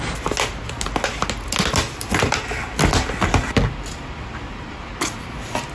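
Paper crinkling and tearing as a small paper packet is handled and opened: a run of short, irregular crinkles and taps for about three and a half seconds, then two faint ticks near the end.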